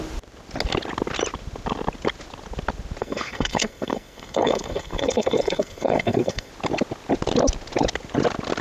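Irregular small clicks, taps and knocks of hands handling the parts of a wooden Printrbot 3D printer, with one sharper knock a little past the middle.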